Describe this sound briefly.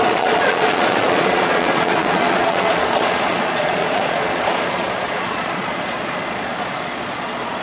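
Kintetsu Minami-Osaka Line electric train rolling along the track beside the platform, its wheel and running noise slowly fading as it moves away.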